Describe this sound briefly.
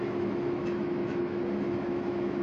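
Large-format flex banner printer running, its print-head carriage moving back and forth along the rail: a steady mechanical hum with a constant low tone and a few faint ticks.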